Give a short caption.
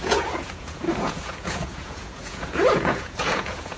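Zip on a large fabric tent carry bag being pulled closed in several short strokes.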